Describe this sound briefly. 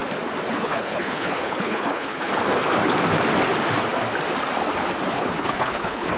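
Lake surf.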